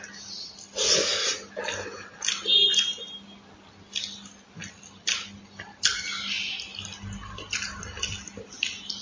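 Wet eating sounds of a rice and fish curry meal eaten by hand: chewing and mouth smacks, with squishy sounds of fingers mixing rice into curry. The sounds come in irregular short bursts.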